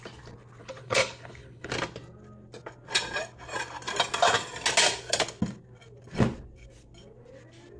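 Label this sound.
running water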